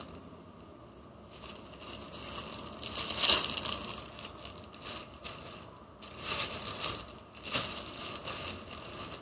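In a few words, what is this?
plastic bag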